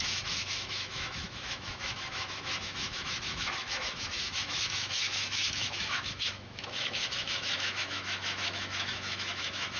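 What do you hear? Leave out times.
Hand sanding of a 1991 Chevrolet Camaro fender with 220-grit sandpaper on a sanding block, in fast back-and-forth strokes that scuff the old paint so primer will stick, not cutting to bare metal.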